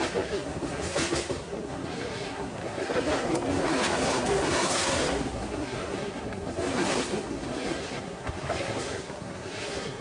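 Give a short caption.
Union Pacific freight cars rolling directly over the trackbed: steel wheels on the rails rumbling and clattering.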